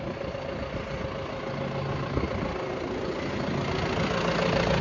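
John Deere tractor's diesel engine idling steadily, growing louder toward the end.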